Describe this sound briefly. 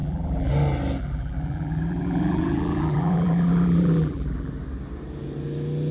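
Toyota Land Cruiser 79 Series with a ZF 8-speed automatic, its engine working hard and revving through soft dune sand, the note rising and falling with throttle and shifts.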